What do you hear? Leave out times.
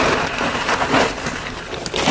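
Plastic bag of garden soil crinkling and rustling in irregular bursts as it is handled and tipped out into a planter, with soil spilling from it.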